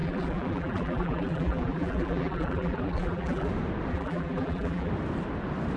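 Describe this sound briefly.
Steady low roar of Pacific Ocean surf breaking on the shore, an even, unbroken rumble.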